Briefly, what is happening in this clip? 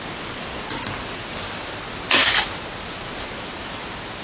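Sparse light clicks and taps of wooden craft sticks being handled and pressed into place.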